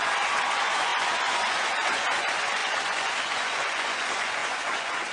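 Studio audience applauding steadily, the clapping easing off slightly toward the end.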